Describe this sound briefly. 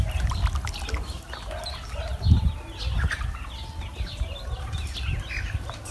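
Poultry calling: short clucks and peeps from ducklings and chickens, on and off, over a low rumble.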